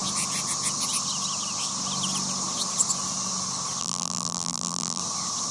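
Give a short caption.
Steady chorus of crickets and other insects.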